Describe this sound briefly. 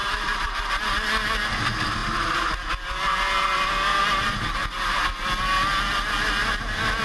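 KZ-class 125cc two-stroke gearbox kart engine at racing speed, its note climbing again and again and dropping back between climbs as the kart accelerates and changes gear round the lap.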